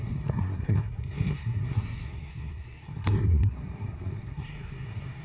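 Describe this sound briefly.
Wind buffeting a helmet camera's microphone during a descent under an open parachute canopy.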